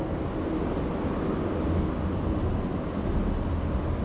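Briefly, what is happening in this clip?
Steady low rumble of road traffic on the bridge overhead.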